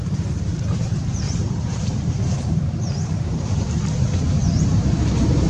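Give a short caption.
Wind rumbling steadily on the microphone.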